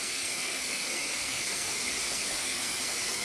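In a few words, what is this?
steam locomotive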